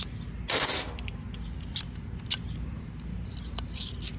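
Small metal clicks and clinks of a utility knife having its razor blade changed, with one sharp metallic clink about half a second in and another near the end.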